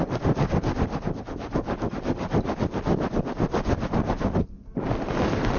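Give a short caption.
Close-miked ASMR trigger sounds.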